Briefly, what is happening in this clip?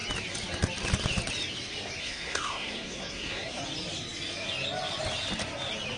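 A caged green barbet fluttering its wings and knocking about inside a bamboo cage, with a few knocks.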